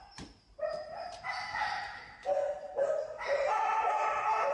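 Shelter dogs barking in their kennels, in long drawn-out calls that run into one another, with a sharp knock about half a second in.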